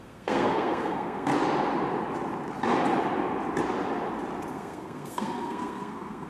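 Tennis rally: a tennis ball struck by rackets and bouncing on the hard court, five sharp hits about a second apart, each with a long echo in the hall.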